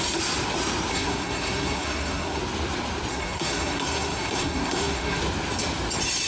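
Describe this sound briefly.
Freight cars (tank cars, hoppers, a coil car) rolling past on the rails with a steady rumble and frequent clacking of wheels over rail joints.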